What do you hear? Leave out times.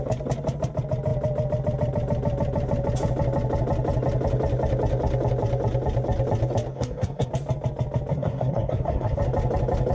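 Old tractor engine idling with a rapid, even exhaust beat, with a few sharper knocks standing out.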